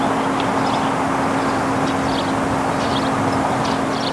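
Barn swallow giving short, high twittering chirps several times at its mud nest, over a steady rushing background noise with a low hum.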